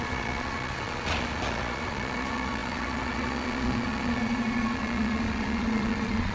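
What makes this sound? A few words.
roll-off truck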